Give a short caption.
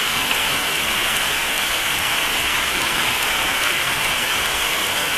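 Steady, even outdoor hiss picked up by the eagle nest camera's microphone, with no distinct sounds standing out.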